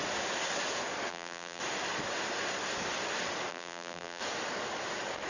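Rough, stormy sea: waves breaking and surf rushing steadily, with wind.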